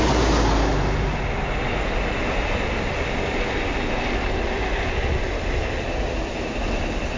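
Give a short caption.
Steady rumbling wind and road noise from moving along the road during a bike ride.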